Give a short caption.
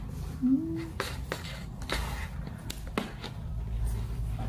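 A stiff paper bag rustling and scraping on a tile floor as a kitten paws and tugs at it, with another kitten inside.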